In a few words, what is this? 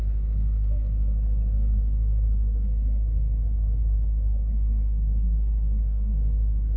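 car engine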